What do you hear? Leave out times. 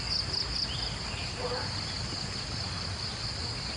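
Outdoor insect chorus: a steady high-pitched shrill.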